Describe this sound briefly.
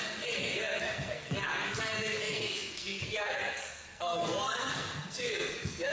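A dance teacher's voice calling the beat aloud in short, evenly spaced, half-sung syllables as the class dances a combination, with soft thuds of feet on the studio floor underneath.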